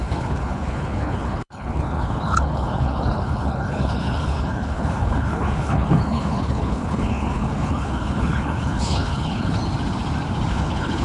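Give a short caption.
Steady outdoor background rumble with faint bird calls a few times.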